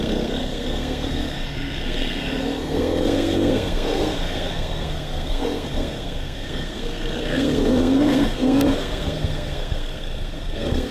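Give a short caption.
Enduro dirt bike engine heard from on board while riding a rough trail, revving up and dropping back over and over as the rider accelerates and eases off, over a steady low rumble.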